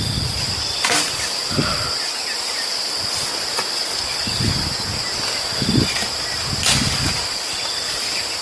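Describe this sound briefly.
Grass being cut by hand.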